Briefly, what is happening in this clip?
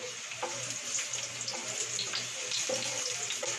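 Chopped garlic sizzling in hot oil in a nonstick frying pan, with a spatula scraping and clicking against the pan as it is stirred.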